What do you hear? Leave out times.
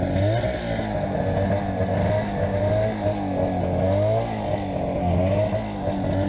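Arctic Cat Jag 440 Deluxe snowmobile's two-stroke engine running under way, its pitch rising and falling repeatedly with the throttle, with a few sharp climbs in revs.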